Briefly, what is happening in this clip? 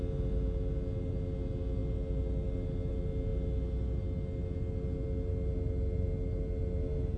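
Boeing 717's rear-mounted Rolls-Royce BR715 turbofan running at a steady setting, heard from a cabin window seat right beside the engine: a steady droning hum over a low rumble.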